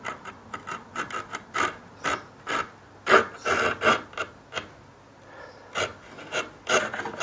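Bench chisel paring a thin slice out of a wooden board along a knife-cut line, making a small groove for a saw to sit in: a rapid, irregular series of short scraping cuts, with a pause of about a second just past the middle.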